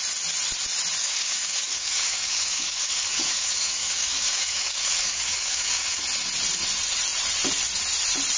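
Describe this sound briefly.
Onions, green chillies and turmeric sizzling steadily in hot oil in a nonstick frying pan, with a few scattered knocks and scrapes of a wooden spatula stirring them.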